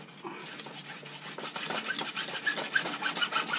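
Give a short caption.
Hand saw cutting through PVC pipe in quick back-and-forth strokes.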